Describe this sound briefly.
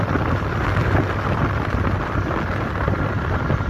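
Steady rush of wind and tyre noise from a vehicle travelling at speed on a highway, with a faint high whine that comes and goes.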